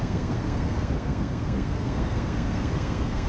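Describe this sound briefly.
Steady wind noise on an action camera's microphone over the even hum of a KTM Duke 125's single-cylinder engine cruising at a constant speed.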